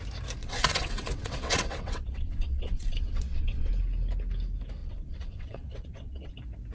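Mouth-closed chewing of a potato-crusted Korean corn dog. Crisp crunching is clearest about one to two seconds in, then fades to quieter scattered chewing.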